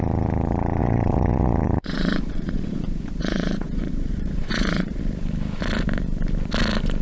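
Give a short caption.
Domestic cats purring.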